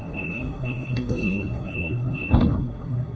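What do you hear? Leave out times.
Sydney suburban train's door-closing warning.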